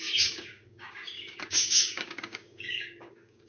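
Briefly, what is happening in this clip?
Paper-foil sachets of whipped-cream powder crinkling and rustling in the hand as they are opened and shaken out over a jug of milk, in irregular crackly bursts.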